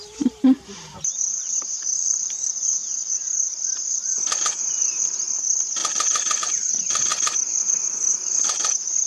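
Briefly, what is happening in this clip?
Insects, cicadas or crickets, droning steadily at a high pitch, with short louder pulsing bursts several times.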